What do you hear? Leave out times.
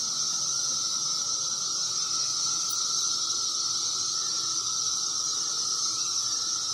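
Chorus of 17-year periodical cicadas: a steady, shrill drone with a lower steady buzz beneath it.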